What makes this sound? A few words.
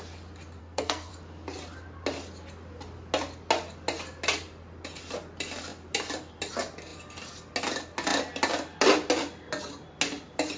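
cutlery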